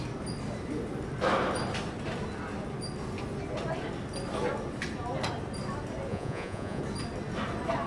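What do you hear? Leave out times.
Busy gym ambience: indistinct background voices with scattered knocks and clanks.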